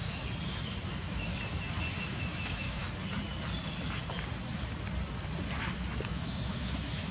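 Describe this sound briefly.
Steady high chirring of an insect chorus over a low rumble, with a few faint short chirping trills now and then.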